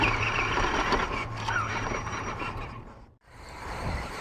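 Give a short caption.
1/10-scale Axial SCX10 rock crawler driving over rough ground, its electric motor and drivetrain running with a steady hum, heard from the camera mounted on its hood.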